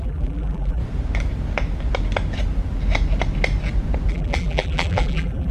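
Ratchet wrench clicking in short, irregular runs while a bolt is worked loose and backed out. The clicking starts about a second in and stops shortly before the end.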